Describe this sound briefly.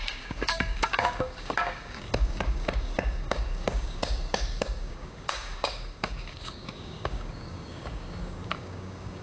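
Hatchet chopping and splitting firewood on a wooden stump, many quick knocks.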